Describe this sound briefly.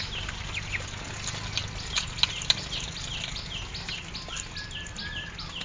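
Outdoor farmyard ambience.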